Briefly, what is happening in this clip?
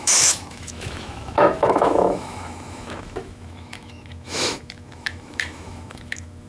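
Two short hisses of an aerosol degreaser sprayed onto a microfiber rag to clean a screw's threads.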